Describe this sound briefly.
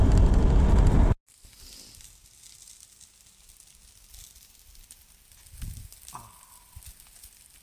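Steady road and engine noise inside a car driving on a highway, loud and deep.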